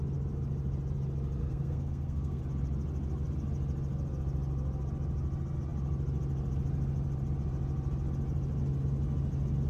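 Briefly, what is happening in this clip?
Small helicopter's engine and rotor running steadily in flight, heard from inside the cabin as a constant loud low drone.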